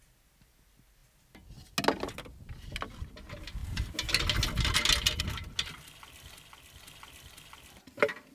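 Rushing, gushing noise of liquid nitrogen boiling off as a cryogenic semen storage tank is opened. It swells about one and a half seconds in, is loudest midway, then sinks to a faint hiss, with one sharp knock near the end.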